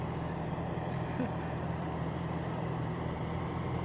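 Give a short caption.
Rice combine harvester's engine running with a steady drone as the machine works through deep paddy mud.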